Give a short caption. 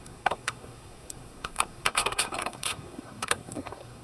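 Hands working on plastic trim, wiring and the rear light fittings inside a car's boot: scattered clicks, scrapes and short irregular bursts of rattling.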